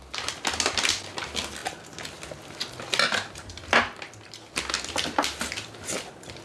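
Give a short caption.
Close crunching of crispy fried chicken being torn apart and eaten, with irregular clinks of cutlery and dishes.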